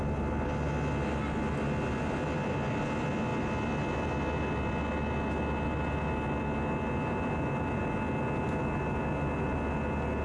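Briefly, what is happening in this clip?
Airbus A319 jet engine noise heard from inside the cabin by a window over the wing in flight: a steady drone with a deep rumble and several steady whining tones.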